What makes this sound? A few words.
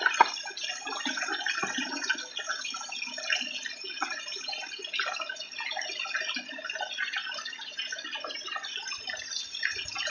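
fish splashing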